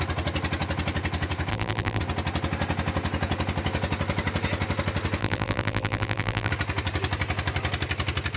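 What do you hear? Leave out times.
Fishing boat's engine running steadily with a low, even hum while the boat moves through the sea.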